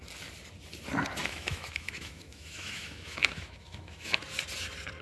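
Newspaper pages rustling and crinkling as they are grabbed and crumpled by hand, with a few sharp crackles of paper from a little past the middle on.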